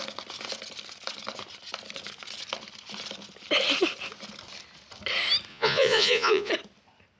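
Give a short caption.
Hamsters scuffling and chasing each other on the floor of a cardboard box: claws scrabbling and patting on the cardboard.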